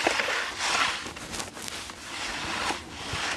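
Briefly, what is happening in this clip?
Garden hose being pulled off a hose reel in a dozen or so repeated pulls, each one a rustling swish of the hose sliding off the reel and over dry grass, with a few small clicks in between.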